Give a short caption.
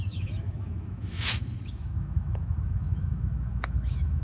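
Wind rumbling on the microphone, with birds chirping in the background.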